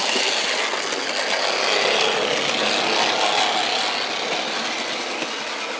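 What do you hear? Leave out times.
HO-scale model train running around a track loop: a steady rattling rumble of its wheels on the rails and its small electric motor, growing louder as it comes close and easing as it moves away, several times over.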